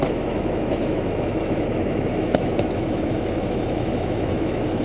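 Fish stocking truck's engine idling steadily, with a couple of light clicks about a quarter second in and halfway through.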